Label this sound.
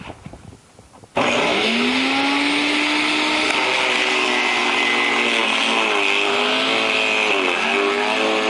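garden shredder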